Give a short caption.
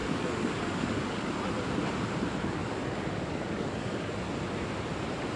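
A muddy river in flood rushing past in a steady, loud torrent of churning water.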